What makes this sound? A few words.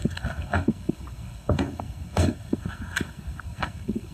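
pliers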